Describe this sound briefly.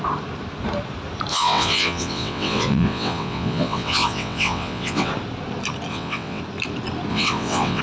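Close-up chewing and crunching of crispy fried batagor (fried fish dumplings in wonton skins), scattered crackles.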